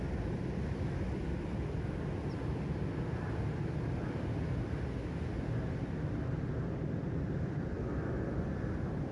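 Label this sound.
ocean surf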